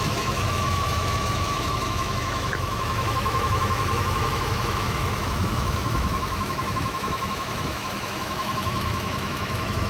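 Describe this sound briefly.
1988 Mercedes-Benz 560SL's V8 idling steadily, a low rumble with a thin steady whine on top.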